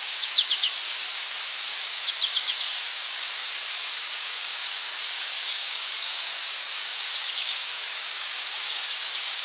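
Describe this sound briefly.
Insects chirping: a steady high-pitched drone with rapid pulsed trills throughout.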